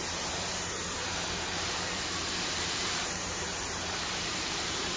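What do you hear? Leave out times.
Handheld hair dryer running steadily, a constant rush of air with a faint low motor hum, as it blow-dries hair straight over a round brush.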